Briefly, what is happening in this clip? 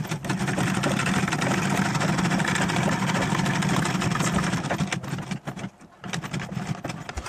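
Sewing machine stitching a seam through leather.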